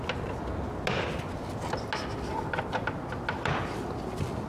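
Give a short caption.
Plastic air filter housing of a Kia Sportage being pressed and knocked into place by gloved hands: a series of about a dozen sharp, irregularly spaced clicks and knocks of hard plastic.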